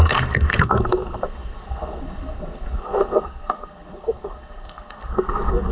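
Water splashing and sloshing, with a short cluster of louder splashes about half a second to a second in, then softer water movement.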